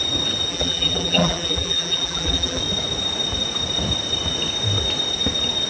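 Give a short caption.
Steady, high-pitched drone of forest insects, held on several pitches at once, with a few faint soft knocks underneath.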